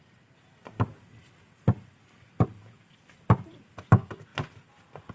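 Basketball being dribbled on packed bare ground: a series of sharp bounces, about nine, unevenly spaced and coming faster near the end.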